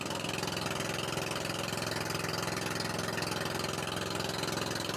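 Engine of a motorized outrigger boat (bangka) running steadily under way, with a fast, even pulsing.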